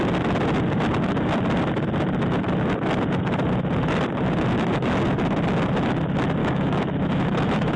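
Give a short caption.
Motorcycle engine running steadily at road speed, heard under loud, constant wind noise on the microphone.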